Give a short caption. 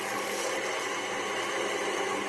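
Drilling machine boring into a steel block clamped in a machine vise.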